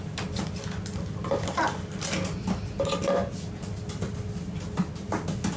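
A parrot's beak tapping and knocking a small plastic bottle on a kitchen bench: a run of light clicks with a few louder knocks, the loudest a little over three seconds in.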